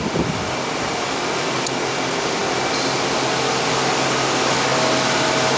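Steady machinery hum and rushing air of a subway car maintenance shop, with a low, even hum setting in about half a second in. A brief low rumble at the very start.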